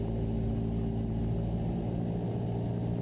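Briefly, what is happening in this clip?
Cessna 172's piston engine and propeller running at low power over heavy wind rush.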